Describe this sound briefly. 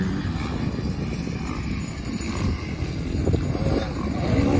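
Motocross dirt bikes racing past, their engines revving up and down as the riders work the throttle.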